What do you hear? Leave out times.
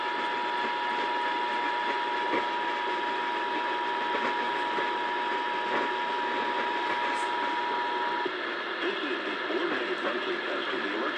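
Emergency Alert System test heard over AM radio with static hiss.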